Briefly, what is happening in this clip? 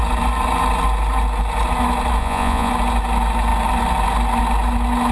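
Chang Jiang 750 sidecar motorcycle's side-valve flat-twin engine running steadily under way, its speed rising and falling a little. Heavy wind rumble on the microphone runs underneath.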